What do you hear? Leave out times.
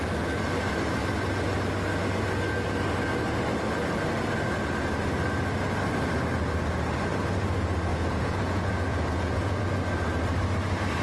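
Three GE AC4400CW diesel-electric locomotives hauling a long intermodal freight train pass close by, their 16-cylinder diesel engines giving a loud, steady low rumble over the noise of the wheels on the rails.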